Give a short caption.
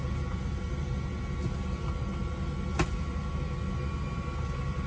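Steady machinery drone of a deicing truck, heard from inside its enclosed operator's cab while it sprays fluid.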